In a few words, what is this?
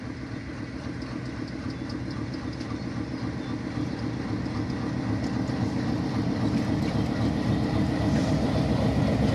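train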